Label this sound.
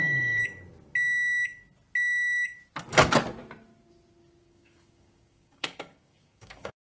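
microwave oven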